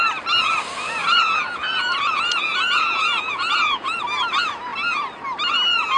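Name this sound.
gulls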